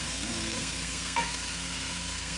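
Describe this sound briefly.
Lamb chunks sizzling as they brown in hot oil in an aluminium pot.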